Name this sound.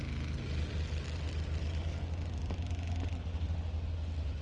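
race car engine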